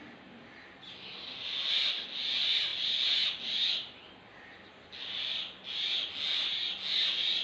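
Common mynas giving repeated harsh alarm calls in two runs, about four calls each, with a pause of about a second between them: scolding calls of the kind mynas use when mobbing a monitor lizard.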